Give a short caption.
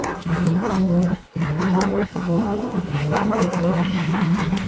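Tabby cat making a low, drawn-out growling mumble while eating canned pâté, in long runs broken by short pauses.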